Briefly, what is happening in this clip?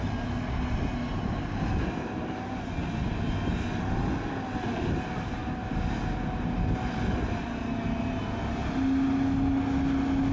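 Hydraulic excavator working under load.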